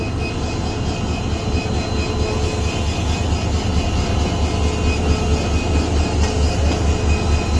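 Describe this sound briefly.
Diesel-electric locomotive running light along the track, its engine's low rumble growing louder as it draws near and throbbing rapidly in the later part.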